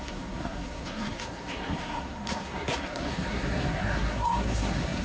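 Low, steady rumble of street traffic with wind on the microphone, swelling louder about three and a half to four and a half seconds in, with a few sharp clicks around two and a half seconds in.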